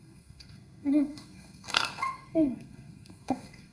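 A young girl's short exclamations and vocal noises, with a sharper noisy burst about two seconds in.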